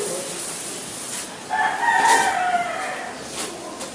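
A faint, distant bird call, likely a rooster's crow: one drawn-out call of about a second, starting a little under two seconds in and falling slightly at the end.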